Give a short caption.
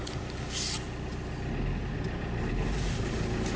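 Opel Zafira's 1.9 CDTI 8-valve four-cylinder diesel (Z19DT) idling cold at about −5 °C, heard from inside the cabin, with the coolant still near freezing.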